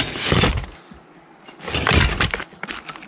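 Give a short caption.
Steel rigging chain and hooks clinking, clanking and rattling as they are handled and pulled, in an irregular series of knocks, with crunching and rustling of deep snow underfoot.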